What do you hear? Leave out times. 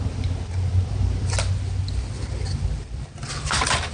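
Loose sheets of dyed paper being handled on a wooden table.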